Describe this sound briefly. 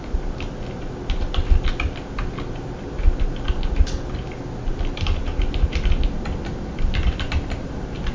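Computer keyboard being typed on: quick, unevenly spaced keystrokes in runs with short pauses, over a faint steady low hum.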